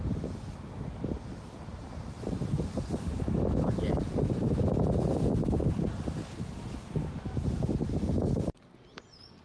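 Wind buffeting a phone's microphone in uneven gusts, strongest in the middle, cutting off suddenly near the end.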